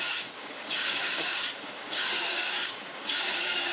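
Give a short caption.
A 47/64-inch twist drill boring into a bearing-bronze water-pump bushing turning in a 1911 Hendey lathe.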